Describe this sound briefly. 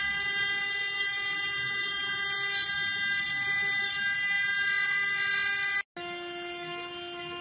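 Spindle of a 4-axis CNC stone carving machine running with a steady high whine while its bit carves a stone column on the rotary axis.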